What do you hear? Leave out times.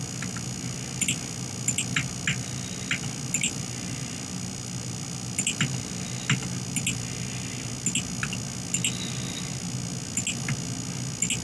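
Computer mouse buttons clicking: short, sharp clicks at irregular intervals, some in quick pairs, over a faint steady hum.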